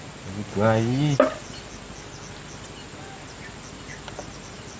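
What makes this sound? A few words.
click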